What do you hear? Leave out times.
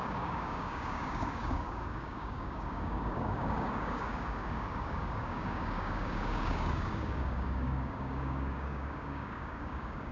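Road traffic: a steady rumble of cars.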